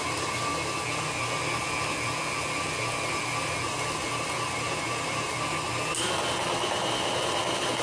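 Electric tilt-head stand mixer running steadily as it beats cream cheese filling in its steel bowl. About two-thirds of the way in it clicks and runs louder and brighter, the speed stepped up.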